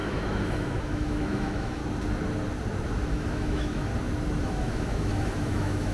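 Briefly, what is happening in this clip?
Steady low rumble of train noise with a faint on-and-off hum.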